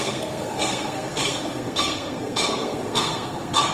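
Seven evenly spaced metallic strikes, about one every 0.6 seconds, each with a brief ring, over a steady background noise; the last strike, near the end, is the loudest.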